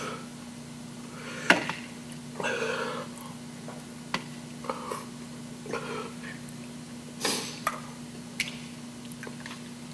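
Close-up eating sounds of a man eating soup from a bowl with chopsticks: wet slurping and mouth noises every second or so, with a few sharp clicks of chopsticks against the bowl. A steady low electrical hum runs underneath.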